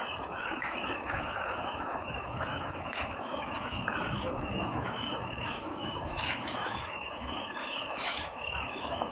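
Night insects chirping: a steady, high-pitched trill that pulses about five times a second. A few sharp clicks cut in, the loudest about three seconds in.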